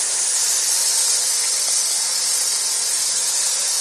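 Tomatoes, fried onions and whole spices sizzling in hot ghee in a karahi: a steady, even hiss.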